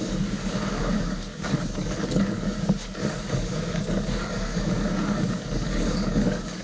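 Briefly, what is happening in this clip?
A dog sled running fast over packed snow behind a team of dogs: steady rumbling and scraping of the sled on the snow track.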